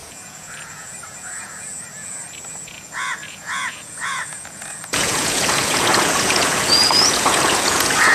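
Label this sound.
bird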